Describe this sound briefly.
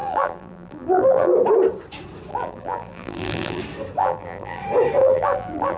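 A chicken clucking in short, repeated calls that come in clusters.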